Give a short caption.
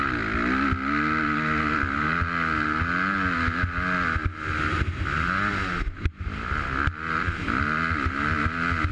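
2004 Honda CRF250R's four-stroke single-cylinder engine being ridden hard round a dirt motocross track, revving up and dropping over and over as the rider goes through the gears and throttles on and off.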